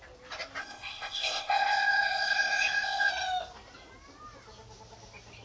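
White Australorp rooster crowing once: a long call that rises, holds steady for about two seconds, then drops away. A few short clucks come just before it.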